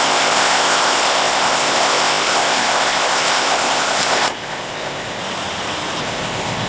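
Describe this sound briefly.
A shallow, fast-flowing river rushing steadily over stones and rocks.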